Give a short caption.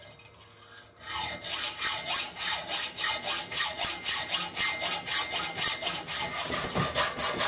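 Hand hacksaw cutting lengthwise down a steel tube held in a vise.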